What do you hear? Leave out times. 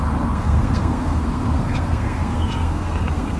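Outdoor ambience.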